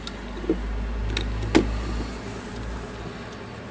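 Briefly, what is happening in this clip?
Small parts of a cordless drill's trigger switch and controller being handled.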